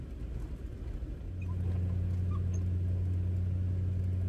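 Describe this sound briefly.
Truck engine droning at a steady speed.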